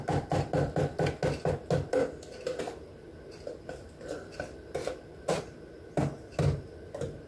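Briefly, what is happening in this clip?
Wire whisk beating egg custard in a stainless steel pot.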